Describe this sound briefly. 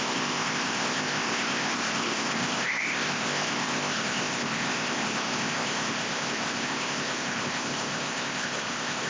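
Steady rain falling, a continuous hiss of drops with faint individual ticks.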